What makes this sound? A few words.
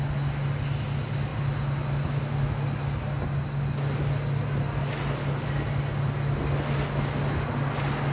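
hum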